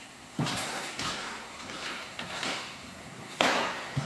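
Footsteps on a bare hardwood floor in an empty room, with two louder sharp strikes, about half a second in and near the end, and lighter steps between them.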